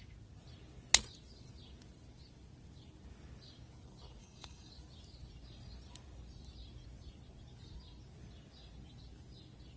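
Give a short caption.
Victorinox Ranger Swiss Army knife tools snapping shut.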